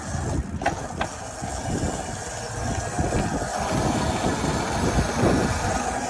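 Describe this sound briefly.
Razor electric scooter being ridden along a street.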